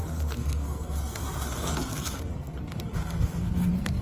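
Plastic bubble wrap crinkling and rustling as it is handled and pulled off a cardboard rod tube, over a low steady hum.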